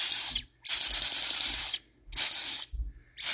Sound effects > Objects / House appliances
TOYMisc-CU Squeaky Toy Block Nicholas Judy TDC
A squeaky toy block.